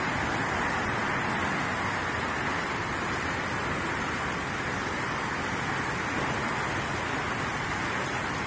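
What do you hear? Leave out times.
Heavy rain pouring steadily in a thunderstorm.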